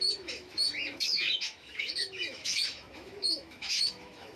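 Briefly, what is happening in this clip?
Fischer's lovebirds chirping, in clusters of short, sharp, high-pitched calls.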